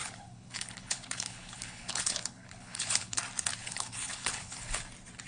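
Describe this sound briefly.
Plastic snack wrapper crinkling and rustling in hands, in irregular bursts over a steady low hum.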